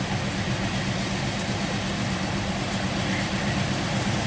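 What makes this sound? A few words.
freight train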